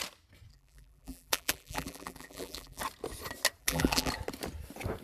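Plastic wiring-harness connectors on a throttle-pedal adapter lead clicking and rattling as they are handled, with irregular light clicks and scrapes.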